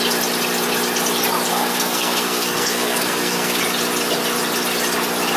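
Steady background hum with a hiss and faint irregular ticks; no distinct event.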